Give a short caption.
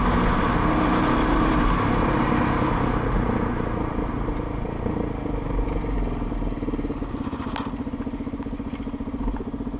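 Dirt bike engine running while riding a dirt road.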